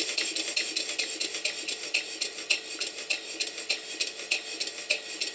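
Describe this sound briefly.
Stuart No. 1 single-cylinder double-acting model steam engine running smoothly, its main bearing freshly adjusted: a quick, even beat of steam exhaust puffs and light mechanical clicks over a steady hiss.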